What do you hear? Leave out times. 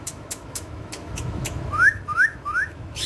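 Female Indian ringneck parrot calling: short rising whistles in quick groups of two or three, mixed with higher, harsher squawks. Sharp clicks are scattered throughout.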